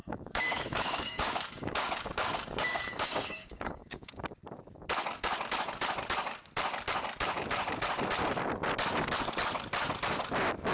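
Semi-automatic pistol fired in fast strings of shots, with a short pause about four and a half seconds in before the rapid firing resumes. A couple of brief ringing tones sound among the first shots.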